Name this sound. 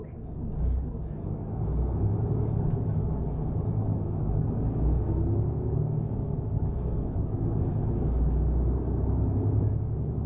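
bus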